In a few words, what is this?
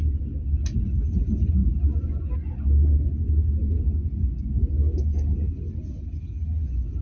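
train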